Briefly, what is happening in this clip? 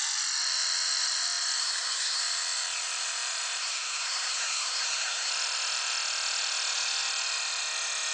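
Tornado Spheres, two steel ball bearings welded together, spinning at very high speed on a glass makeup mirror. They make a steady, high, many-toned whirring whine that slowly falls in pitch as the spin winds down.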